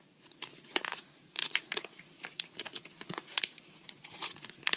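A polymer (plastic) one-ringgit banknote crinkling and crackling in a person's hands as it is pulled and twisted in an attempt to tear it. The sharp crackles come irregularly from about half a second in. The tough plastic film does not give.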